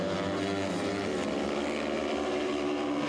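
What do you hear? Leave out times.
Speedway motorcycles' 500 cc single-cylinder methanol engines running at race speed as the riders lap the track, a steady layered engine note with slight rises and falls in pitch.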